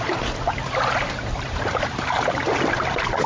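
Small waves lapping and trickling over a gravel lakeshore, with a run of faint irregular little splashes.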